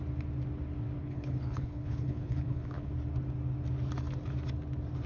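Steady low machine hum with a constant tone, and a few faint clicks and rustles of handling.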